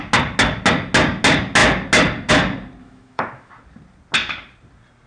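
Rapid hammer blows on a stuck rear brake drum to free it from the hub, about nine quick strikes at roughly three a second, each ringing briefly, then two slower blows. The drum is stuck fast, probably never taken off before.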